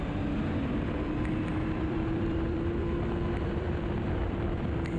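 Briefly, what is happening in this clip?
Yamaha four-stroke snowmobile engine accelerating.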